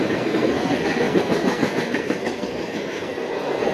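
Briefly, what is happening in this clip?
Freight train cars rolling past close by: a steady rumble of steel wheels on the rails with clicking over the rail joints. It swells and eases a little as the cars go by.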